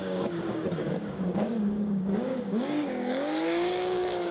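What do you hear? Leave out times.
Porsche 911 SC rally car's air-cooled flat-six engine revving hard, its pitch rising and falling again and again with throttle and gear changes as the car is driven through the corners.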